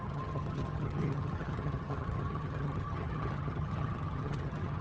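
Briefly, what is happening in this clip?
Steady low drone of a car's engine and tyres heard from inside the cabin while driving at road speed.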